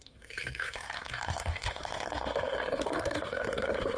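A drink poured in a steady stream into a ceramic mug, starting about half a second in.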